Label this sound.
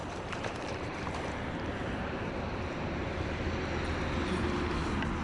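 wind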